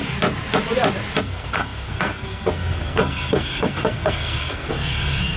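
Hand hammer striking repeatedly under a log on a sawmill carriage, about three blows a second, stopping about four seconds in.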